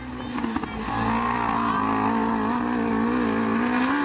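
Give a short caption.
Engine of an apecross racing three-wheeler revving up and down as it drives the dirt track, its pitch rising and falling again and again.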